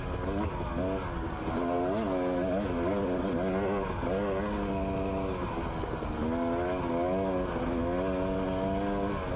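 Dirt bike engine running on the trail, its pitch rising and falling again and again with the throttle, with short drops off the throttle between steadier stretches.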